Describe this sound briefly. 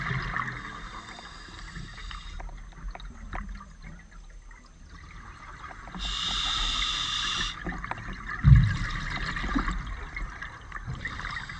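Scuba diver breathing through a regulator underwater.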